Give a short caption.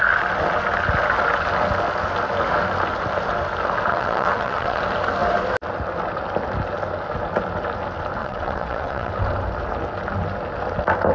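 Small tengra catfish frying in hot oil in a steel karai, with steady sizzling and bubbling.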